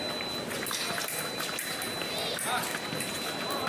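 Foil fencers' quick footwork on the piste: a scatter of short steps, stamps and sharp clicks, some of them foil blades touching.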